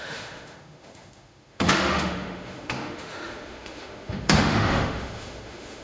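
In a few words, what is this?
door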